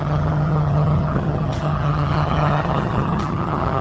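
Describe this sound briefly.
Steady rush of road traffic.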